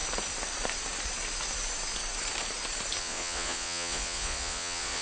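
Steady outdoor ambience of rain: a noisy hiss scattered with many small irregular clicks and patters, under a faint steady high-pitched drone and a low rumble.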